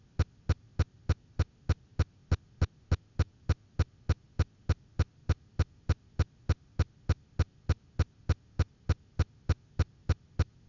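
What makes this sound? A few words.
clicking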